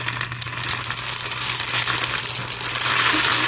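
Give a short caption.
Clear-glue slime squished and pressed by hand, giving scattered sharp clicks and pops.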